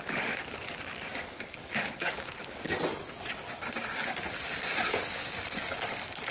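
Brown kraft paper crinkling as it is handled and pulled off a potted plant: scattered sharp crackles, then a longer rustle about five seconds in.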